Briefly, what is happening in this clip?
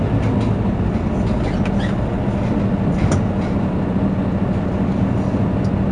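Mercedes-Benz Citaro C2 city bus idling while stationary, its engine giving a steady low hum, with a few faint clicks.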